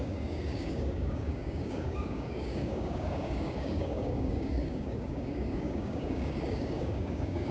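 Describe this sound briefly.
Double-stack intermodal freight train rolling past: a loud, steady rumble of steel wheels on rail.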